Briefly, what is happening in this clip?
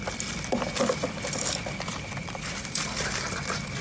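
Dry dead leaves rustling and crackling in scattered bursts as they are handled and pushed aside. A faint, steady high tone runs underneath.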